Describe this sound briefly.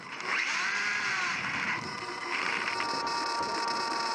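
Electric motor and gears of a Sakura D4 1/10 RC drift car whining from on board, the pitch rising and falling again and again as the throttle is worked through the drifts.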